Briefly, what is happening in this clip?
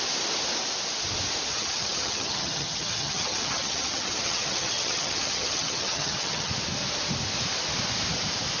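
Waterfall rushing steadily, a loud even noise of falling water.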